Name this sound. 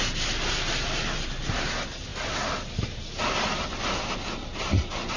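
car wash spray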